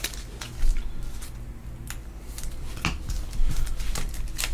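Hands handling trading cards and foil card packs: scattered light rustles and clicks, with one sharper click about three seconds in.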